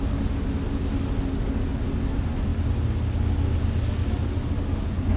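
Party fishing boat's engine running steadily at low speed as the boat maneuvers at the dock, its propeller churning the water astern. The engine note picks up slightly near the end.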